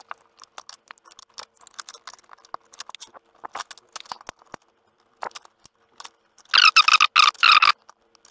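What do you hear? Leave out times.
Plastic screen-bezel clips of a Lenovo G510 laptop clicking and creaking as a plastic pry tool is worked around the bezel to release them. Mostly scattered single clicks.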